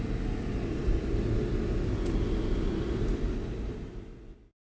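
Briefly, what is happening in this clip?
Steady low rumble of a car on the move, road and engine noise heard from inside the car.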